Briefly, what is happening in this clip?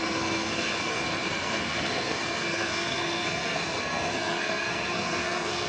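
Antonov An-124-100 Ruslan's four D-18T turbofan engines running steadily: a dense jet rush with several high, steady whining tones over it.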